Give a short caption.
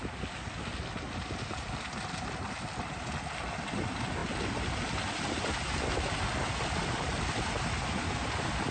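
Pickup truck carrying a truck camper driving slowly up and past on a muddy dirt track, its engine running at low speed while it manoeuvres through a three-point turn.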